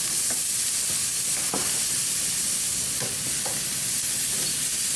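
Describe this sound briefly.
Chicken leg quarters sizzling on a hot charcoal grill grate: a steady hiss. Irregular sharp clicks come as the metal tongs knock against the grate and the pan while more pieces are laid down.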